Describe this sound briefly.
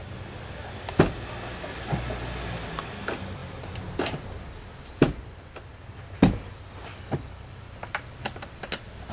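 Scattered sharp clicks and knocks of parts being handled by hand under a truck, over a steady low hum.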